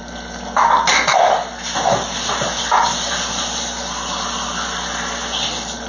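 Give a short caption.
Tomato sauce sizzling in an aluminium pot on the stove.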